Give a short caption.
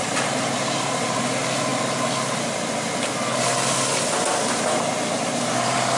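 Engine of a Pulcinelli side-by-side tree-shaking harvester running steadily.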